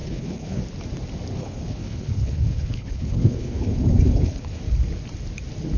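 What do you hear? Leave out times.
Thunder rolling.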